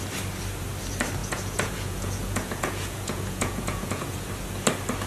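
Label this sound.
crayon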